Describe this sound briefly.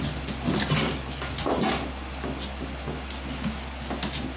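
Two small dogs play-fighting, with short growls and yips over and over and scuffling on the floor.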